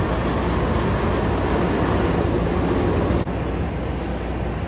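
A semi-truck's diesel engine runs steadily as the tractor-trailer backs into a loading dock. The sound drops suddenly about three and a half seconds in.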